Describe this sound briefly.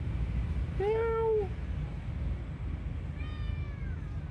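A kitten crying.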